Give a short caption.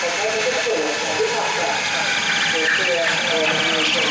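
People's voices talking over a steady hiss and a high whine that wavers in pitch.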